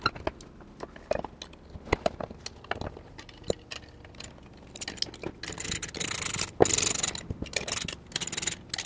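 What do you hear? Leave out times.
Small metal hardware clicking and tapping.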